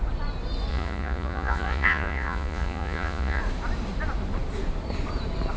Sitting in the park's entrance, Nearby residents into and out of the park, Binaural recording, Zoom H6+ Soundman OKM II
Huangpu, Shanghai, China, 29 November 2013